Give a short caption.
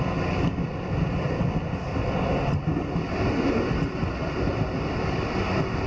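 Tokyu Oimachi Line electric commuter train running at speed, heard from inside the passenger car: steady rumble of wheels on the rails with a low motor hum.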